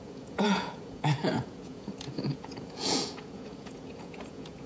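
A woman clearing her throat with short coughs: one about half a second in, then two quicker ones just after, followed by a noisy breath, as she reacts to the burn of spicy noodles.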